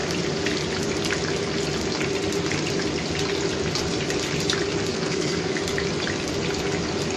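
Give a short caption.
Sweet potato wedges frying in oil in a nonstick pan on low heat: a steady sizzle with many fine crackles.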